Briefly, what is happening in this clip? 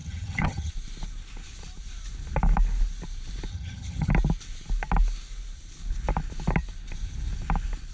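Skis sliding and turning on packed snow during a downhill run: irregular scraping clatter and sharp knocks over a low wind rumble on the camera.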